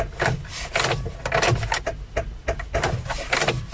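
Irregular dry clicks, a few a second, from the ignition and starter circuit of a 2020 UAZ Patriot as the key is turned, with no engine cranking: the car will not start, which the owner puts down to a flat battery.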